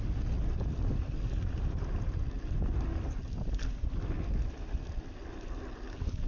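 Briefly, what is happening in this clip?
Wind buffeting an action camera's microphone during a mountain-bike descent, a loud, steady low rumble of air and tyres on the trail, with scattered knocks and rattles from the bike over rough ground.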